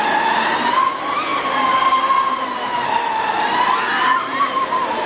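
Many riders on a swinging amusement ride screaming together, a continuous wavering chorus that rises and falls slowly without a break.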